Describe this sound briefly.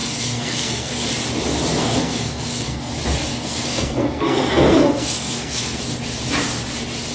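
Sandpaper rubbed by hand over a patched wall in quick repeated strokes, a continuous scratchy hiss.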